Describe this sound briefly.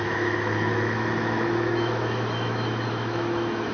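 Diesel engines of heavy snow-clearing machinery, wheel loaders fitted with snowblowers, running in a steady drone with a low hum and several held tones.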